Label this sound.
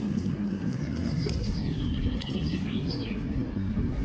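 bird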